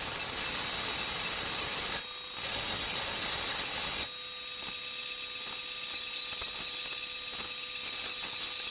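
Steady hiss of recording noise with a faint electrical hum and whine, louder for about the first four seconds and briefly dropping just after two seconds.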